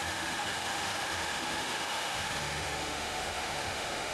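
Handheld hair dryer running: a loud, steady rush of blown air, dropping slightly in level a little after halfway.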